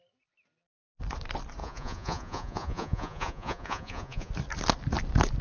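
A koala chewing eucalyptus leaves close up: a rapid, dense run of crunching and tearing clicks that starts abruptly a little over half a second in, after near silence.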